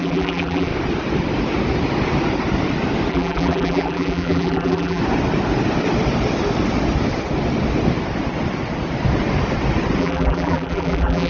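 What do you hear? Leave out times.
Heavy ocean surf breaking and churning against the rocks below the cliff, a steady rushing rumble, with wind buffeting the microphone.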